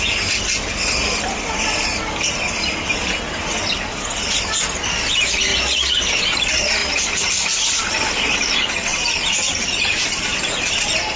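Show budgerigars chattering and warbling: a busy run of short, high chirps and squeaky notes that grows denser around the middle.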